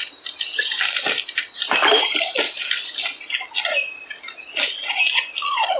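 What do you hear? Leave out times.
Fish being cleaned with a knife on a river rock.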